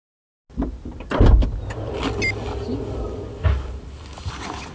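Knocks, thumps and rustling of bags and camera gear being handled in a car's open rear hatch, with a low rumble underneath. The loudest thump comes about a second in.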